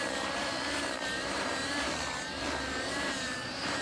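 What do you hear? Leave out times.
Outrage Velocity 50 nitro RC helicopter in aerobatic flight: its YS glow engine and rotor running steadily, the pitch wavering up and down with each manoeuvre.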